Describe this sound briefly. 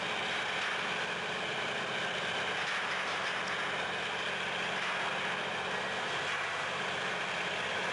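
Heavy diesel engine of a Menck cable-operated crawler crane running steadily, a continuous low drone.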